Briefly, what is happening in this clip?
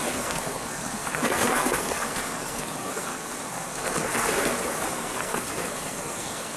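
Water splashing.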